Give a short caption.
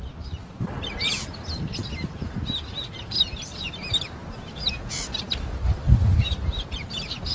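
Wild birds chirping and twittering, with many short high calls throughout.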